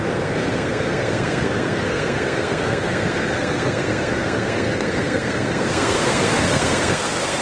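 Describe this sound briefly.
Barron Falls in full flood: a loud, steady rush of floodwater pouring and crashing over rock.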